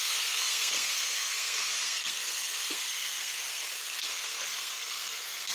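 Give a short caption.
Crab pieces and ground masala paste sizzling in a steel kadai while a spatula stirs them, with a handful of sharp clicks of the spatula against the pan.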